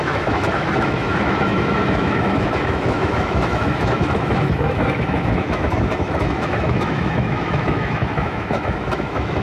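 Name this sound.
train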